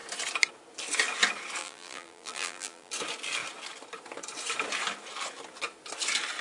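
Frozen goat milk cubes clinking and scraping against a glass bowl as they are stirred with a long-handled utensil, with lye sprinkled over them to start the milk melting for cold process soap. Irregular clinks and scrapes, several a second.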